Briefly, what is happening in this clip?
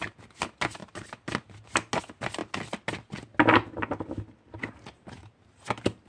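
Oracle card deck being shuffled by hand.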